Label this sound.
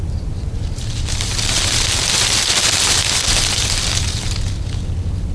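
leaves rustling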